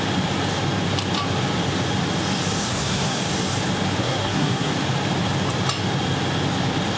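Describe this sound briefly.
Steady, loud industrial roar of glassworks machinery.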